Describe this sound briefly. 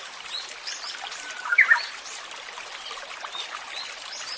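Birds chirping and trilling over a steady hiss.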